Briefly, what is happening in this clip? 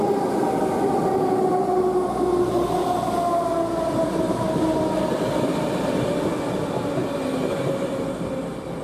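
ÖBB class 4020 electric multiple unit running along the platform, its motor whine falling steadily in pitch as it slows, over wheel and rail noise.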